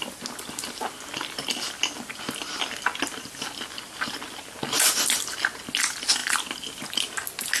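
Two people eating spaghetti in sauce close to the microphone: soft wet chewing and noodles being sucked in, with a louder burst of mouth noise about four and a half seconds in.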